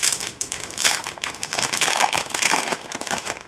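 Foil booster pack wrapper crinkling as it is torn open and handled, a dense run of crackling that dies away just before the end.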